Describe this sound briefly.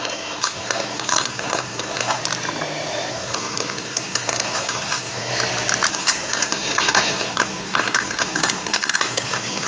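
Lego bricks being handled and pressed onto a build: irregular plastic clicks and snaps throughout, a few of them louder, as the bricks are fitted into place.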